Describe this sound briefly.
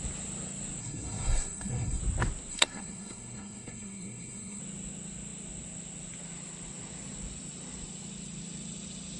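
Insects buzzing steadily at a high pitch over a faint low hum.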